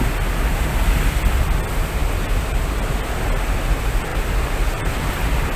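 Steady rushing noise of wind and heavy rain coming in through the open window of a moving vehicle, with a low buffeting rumble of wind on the microphone.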